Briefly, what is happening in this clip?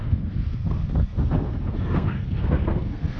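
Wind buffeting the microphone of a skier's camera while skiing downhill, with the scrape of skis over packed snow.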